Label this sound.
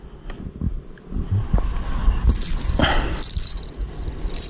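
insects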